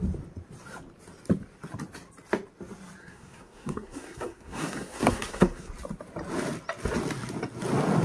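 Cardboard juicer box being handled and opened: scattered knocks and scrapes of the cardboard, then a longer rustle of plastic wrapping near the end as the bagged juicer is pulled out.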